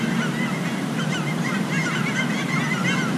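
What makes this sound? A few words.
goose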